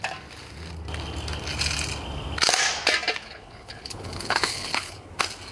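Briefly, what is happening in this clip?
Umarex Steel Strike CO2 BB rifle firing bursts of rapid shots, with metallic pings and clangs of BBs striking the targets.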